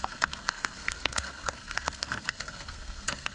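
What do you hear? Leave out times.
Rain falling steadily during a thunderstorm, with many sharp drops ticking close by.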